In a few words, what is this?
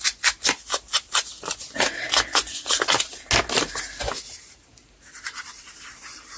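scissors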